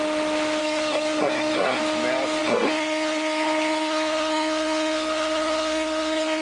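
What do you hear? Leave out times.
Bedini-Cole window motor running at speed: a steady, even whine over a smooth hiss, a sound its builder likens to a turbine.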